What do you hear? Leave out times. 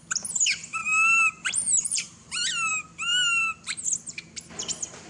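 Animal calls.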